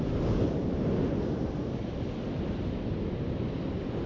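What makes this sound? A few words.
surf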